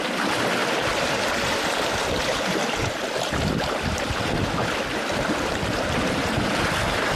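Seawater washing and swirling among rocks: a steady rushing hiss with a few sharper splashes.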